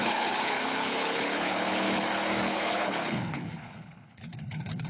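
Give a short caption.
Chevy 350 small-block V8 running loud and steady.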